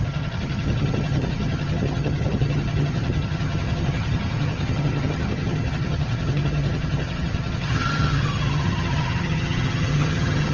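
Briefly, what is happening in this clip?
Kawasaki Ninja 400's parallel-twin engine idling with a steady low rumble.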